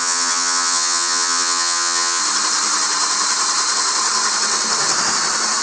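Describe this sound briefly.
DeWalt Atomic 20-volt brushless drill running steadily in low gear (speed 1) under heavy load, pulling a 1-1/8-inch speed bit through two stacked pressure-treated 2x4s. In this slow, high-torque gear it bores on without stalling, where in speed 2 it could not get through.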